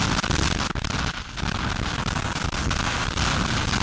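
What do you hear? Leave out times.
Heavy wind buffeting on an on-board action-camera microphone mixed with a Suzuki RM250 two-stroke motocross engine at race speed, harsh and full of short crackles.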